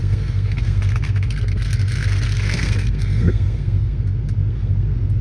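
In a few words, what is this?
plastic bag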